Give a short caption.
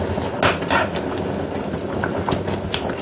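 A utensil stirring Brussels sprouts in thick sauce in a metal frying pan, with a few light clicks and taps against the pan.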